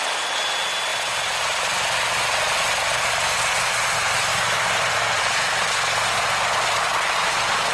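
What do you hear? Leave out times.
Westland Lynx army helicopter running with its rotors turning: steady turbine whine and rotor noise.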